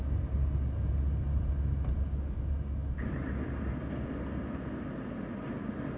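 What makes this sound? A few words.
ambient noise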